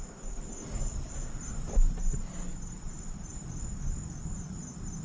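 Night insects, cricket-like, chirping in a steady, high, evenly pulsing trill, with a single dull thump about two seconds in.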